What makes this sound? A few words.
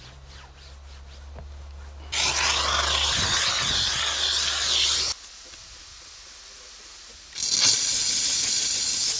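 steam cleaner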